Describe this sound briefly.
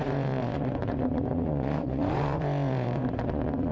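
Ford 4.6-litre V8 of a 1999–2004 Mustang GT, breathing through a DNA Motoring cat-back exhaust and a catless JBA off-road H-pipe, heard at the tailpipe. It idles.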